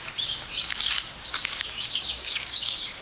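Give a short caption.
Small birds chirping, many quick high chirps overlapping almost without pause.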